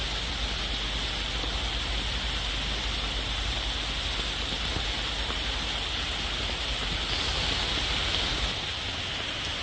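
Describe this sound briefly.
Heavy rain pouring down on forest leaves, a steady hiss whose level shifts abruptly a few times.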